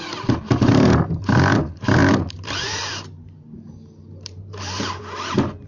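Makita 18 V cordless drill-driver driving screws through a wooden guide batten into plywood: the motor whirs in a series of bursts, its pitch rising and falling with the trigger, with a pause after the middle and one last burst near the end.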